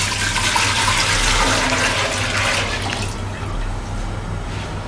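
Milk being poured from a container into a deep nonstick pot: a steady splashing pour that thins out and fades about three seconds in.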